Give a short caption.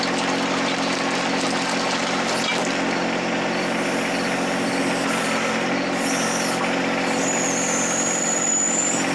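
John Deere 1025R compact tractor's three-cylinder diesel running steadily while the 260 backhoe drags its bucket and scraper blade through landscape rock, with scattered faint clicks of stone.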